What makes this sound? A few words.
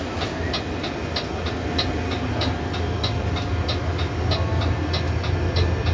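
ticking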